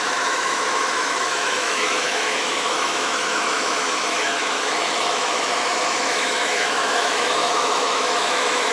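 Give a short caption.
Hand-held hair dryer running on its cool-air setting, blowing across wet acrylic paint on a canvas.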